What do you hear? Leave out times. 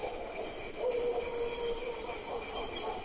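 Night insect chorus of crickets: several steady, layered high-pitched trills.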